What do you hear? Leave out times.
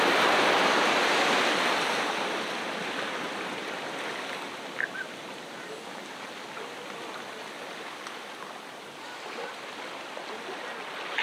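Ocean waves breaking on a beach.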